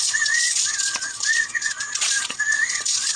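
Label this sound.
whistling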